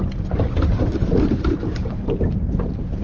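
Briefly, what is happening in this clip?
Wind buffeting the microphone in a steady low rumble, with a knife tapping and scraping on a cutting board as bait is cut, many short clicks.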